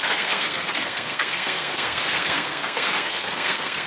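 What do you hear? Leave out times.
Heavy hail pelting corrugated roofing sheets: a dense, unbroken clatter of countless small impacts.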